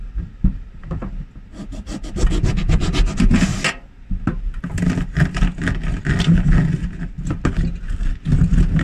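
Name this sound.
citrus juicer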